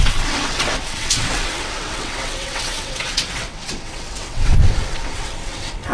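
Blue painter's tape being peeled off the edge of a resin-coated tabletop, a faint crackling rip, with a dull low thump about three-quarters of the way through.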